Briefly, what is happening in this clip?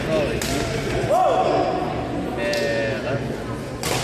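Badminton rackets hitting shuttlecocks in irregular sharp knocks, with short sneaker squeaks on the court floor, in a large echoing gym hall with players' voices in the background.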